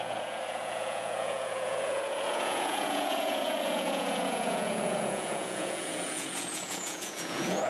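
Cabover semi truck's diesel engine at full throttle, pulling a weight sled. The engine note falls steadily as the truck slows under the load, then the throttle cuts off abruptly about seven and a half seconds in.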